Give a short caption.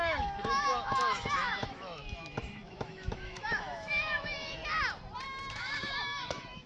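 Several voices, many high-pitched, shouting and cheering over one another with no clear words, some calls drawn out on a held note.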